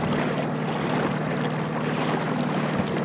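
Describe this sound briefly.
Wind rushing across the microphone over the steady low hum of a boat motor.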